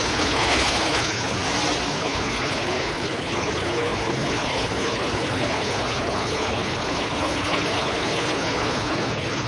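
A pack of dirt-track race cars running together at racing speed, a loud, steady din of several engines with their notes wavering up and down as the cars circle the track.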